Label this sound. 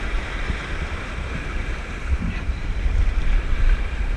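surf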